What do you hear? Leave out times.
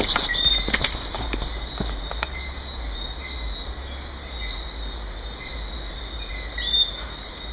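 Night insects chirping in a steady high chorus, with a short chirp repeating evenly throughout.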